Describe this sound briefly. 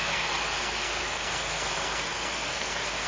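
Vertical band sawmill running steadily, its blade ripping lengthwise through a large mahogany log to cut off a board.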